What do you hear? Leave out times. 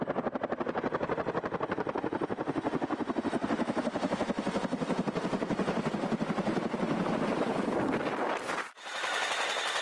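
Tandem-rotor CH-47 Chinook helicopter: loud, rapid rotor chop with engine and turbine noise, and a high whine in some stretches.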